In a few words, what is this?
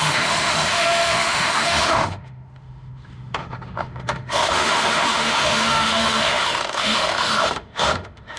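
power tool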